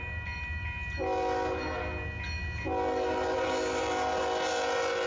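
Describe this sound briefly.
Crossing bell ringing steadily over the low rumble of an approaching BNSF GE ES44DC diesel locomotive.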